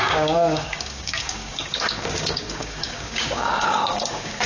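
Battered potato pieces deep-frying in hot oil in a karai, the oil sizzling steadily while a metal ladle lifts the pieces out, with scattered sharp clicks of the ladle against the pan.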